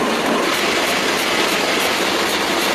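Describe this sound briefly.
Banknote sheet-processing machinery running with a steady mechanical noise.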